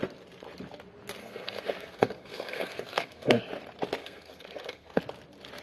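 Cardboard parcel wrapped in packing tape being torn open by hand: crinkling and ripping of cardboard and tape in irregular short crackles.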